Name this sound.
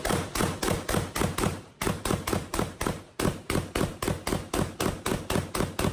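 handgun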